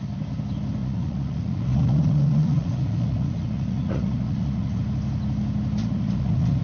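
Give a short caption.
2006 Chevrolet Silverado's 4.3-litre V6 running through a glasspack muffler.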